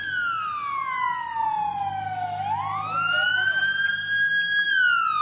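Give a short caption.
An emergency-vehicle siren wails in slow, even cycles. Each cycle climbs quickly, holds at the top.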